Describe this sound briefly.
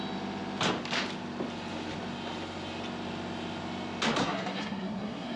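Kubota U-35-4 mini excavator's diesel engine running steadily under work. Several loud crashes and cracks come at irregular intervals as it breaks up an old wooden shed.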